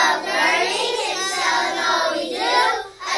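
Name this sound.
children chanting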